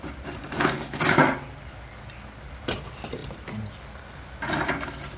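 Sticks of hard lump charcoal knocking and clinking against each other and the metal grill bowl as they are set in, in short clusters about a second in, near three seconds and near the end.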